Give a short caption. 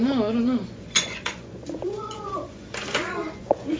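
Kitchen dishes and cutlery clattering.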